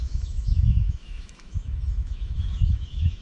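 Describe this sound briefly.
Outdoor lakeside ambience.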